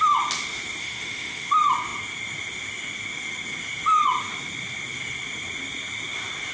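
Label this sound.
animal call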